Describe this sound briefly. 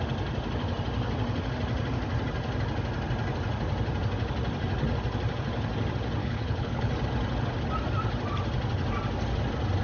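Motorcycle engines idling in a steady low rumble, with a crowd's voices underneath.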